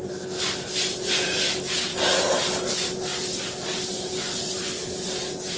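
A hand wiping a smooth glass-ceramic stovetop with a white wipe: faint, repeated back-and-forth rubbing strokes on the glass.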